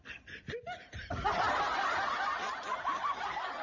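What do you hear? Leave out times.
Laughter: quick, regular snickering pulses.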